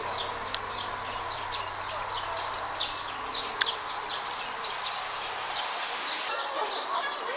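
Small birds chirping: many short, high chirps repeating in quick succession.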